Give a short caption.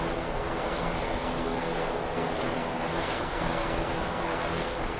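Turboprop aircraft running with a steady hum of several even tones over a noisy rush.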